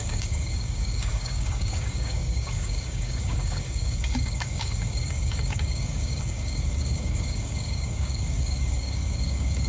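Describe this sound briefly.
Crickets chirping steadily in a fast, even pulse, with a low steady rumble beneath. Now and then a short clink or knock of containers and cookware being handled on a wooden table.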